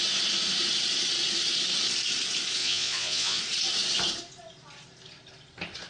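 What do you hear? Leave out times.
Kitchen faucet running, its stream splashing into the sink as radish greens are rinsed under it by hand.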